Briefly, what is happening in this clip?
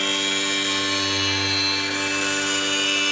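Broom-handle rounding machine running, its feed rollers driving a wooden pole through spinning cutters that shave it round. It makes a steady whine with many tones.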